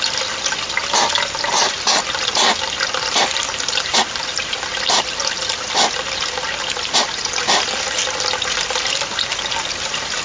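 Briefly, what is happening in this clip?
A hedgehog crunching dry food pellets: sharp, irregular clicks coming in clusters over a steady trickle of water.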